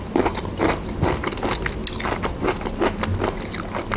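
Close-up crunching and chewing of a pickled gherkin: a quick, irregular run of crisp crunches.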